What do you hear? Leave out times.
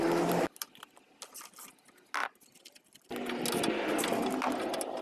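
Hand ratchet with a 10 mm socket on an extension bar clicking as it undoes nuts from tall battery-module studs, plus metal clinks of socket and nuts. Two spells of rapid clicking with a short quiet gap between them, and three sharper clicks.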